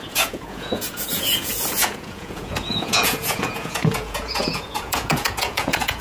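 Six-week-old puppies' claws clicking and pattering on a hard concrete floor as they scamper. There are scattered clicks and scuffles at first, then a quick run of clicks, about six or seven a second, over the last two seconds.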